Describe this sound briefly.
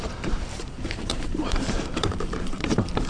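Plastic door trim panel being pressed back onto a Dodge Grand Caravan's front door: a series of sharp, irregularly spaced clicks and knocks, about seven in all, as its push-pin retaining clips are pushed into their holes around the edge.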